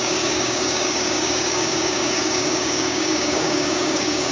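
Haas SR100 CNC router running, a steady whirring hiss with a low hum as its head moves along the gantry.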